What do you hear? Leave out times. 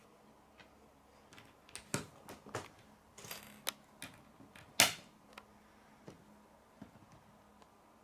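K'nex plastic rods and connectors clicking as they are handled, snapped together and set down on a wooden table.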